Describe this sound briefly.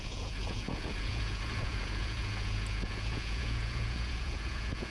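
Four-wheel-drive vehicle driving on an off-road mountain track: steady engine and driving noise with scattered small knocks.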